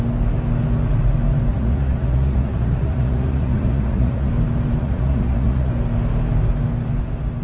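Vacuum pump on a glass vacuum line running steadily: an even mechanical noise with a low, steady hum. The sound drops out for an instant near the end.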